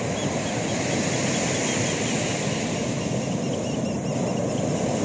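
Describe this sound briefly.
Ocean surf breaking on a sandy beach.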